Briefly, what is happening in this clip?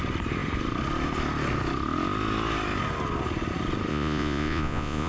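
KTM 250 XC-F four-stroke single-cylinder dirt bike engine running under throttle on a muddy trail, its revs rising and falling repeatedly, with a few sharp knocks along the way.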